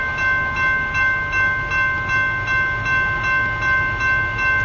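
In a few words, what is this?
crossing bell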